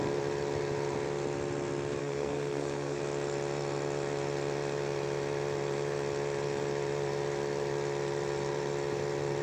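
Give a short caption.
Small Matsumoto two-stroke outboard boat motor running steadily.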